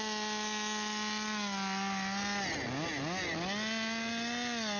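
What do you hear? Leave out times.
Gas chainsaw felling a tree trunk. The engine runs at high revs and bogs down again and again as the chain bites into the wood, recovering each time.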